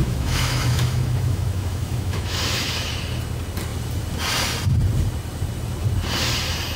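A person breathing hard with exertion while holding a plank, four audible breaths about two seconds apart. A soft low thump about five seconds in.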